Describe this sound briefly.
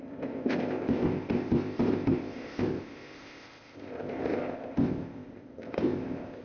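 Aerial fireworks bursting in quick succession.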